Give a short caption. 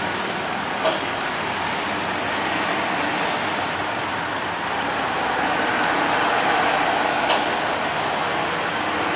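Road traffic crawling round a hairpin bend: the engines of trucks and cars running at low speed, with a few short sharp clicks.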